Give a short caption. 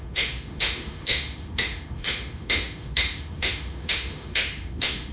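A flint-and-steel steel striker hitting the same edge of a small chert flake again and again.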